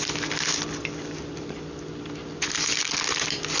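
Clear plastic bag crinkling as it is handled and opened. A few light crackles come in the first second, then dense crinkling starts about two-thirds of the way in and carries on.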